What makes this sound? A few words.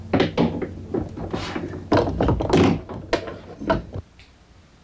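wooden mould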